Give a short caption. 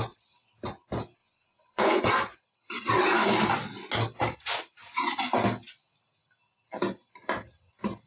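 Metal spoon scraping and knocking against the side and bottom of a metal pot in irregular strokes, as mashed turnips and meat are stirred and fried to cook off their water.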